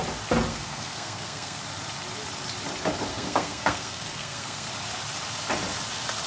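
Chicken thighs seasoned with salt, pepper and paprika searing in hot oil in a pan, a steady sizzle as they brown on one side.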